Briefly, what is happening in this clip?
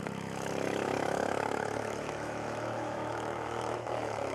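Racing motorcycle engines revving hard and passing at speed, their pitch climbing and dropping with gear changes and sweeping in and out as bikes go by. The sound changes abruptly several times.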